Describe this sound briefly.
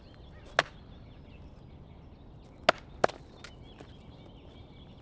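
Axe splitting firewood on a chopping block: six sharp chopping cracks spread apart.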